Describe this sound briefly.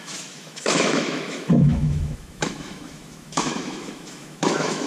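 Tennis balls struck by racquets, one strung with Signum Pro Firestorm string, and bouncing on a hard court.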